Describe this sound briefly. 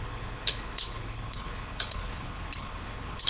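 Lovebird 'ngetik'.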